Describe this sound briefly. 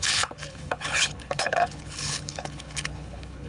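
A kitchen knife slicing through an onion on a wooden chopping block. It makes irregular sharp knocks as the blade hits the wood.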